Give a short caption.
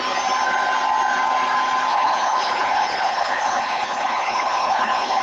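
Handheld hair dryer blowing steadily with an even rush of air and a constant whine, drying a freshly bathed dog's wet coat.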